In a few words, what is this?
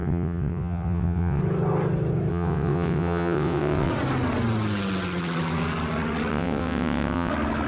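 propeller aircraft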